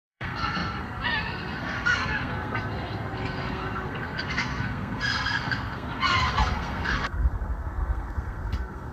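Geese honking, a flock giving many short overlapping calls that stop abruptly about three-quarters of the way in.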